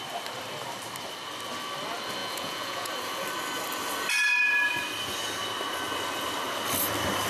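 Blue-and-white low-floor city tram rolling past close by on street rails, its rumble growing louder as it nears. A short, high-pitched wheel squeal comes about halfway through.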